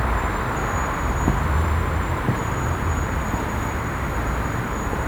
Berlin, Plänterwald station - station walk
walk in s-bahn station Plänterwald, vietnamese flower sellers talking, escalator, elevator, hall ambience. this station seems to be out of service, very few people around